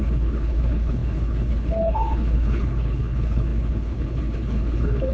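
JS-BASE Bluetooth headphones sounding their prompt tones as the button is held down: a short rising two-note beep about midway, then another lower rising two-note beep near the end, as the headset powers on and goes into pairing mode. A steady low hum runs underneath.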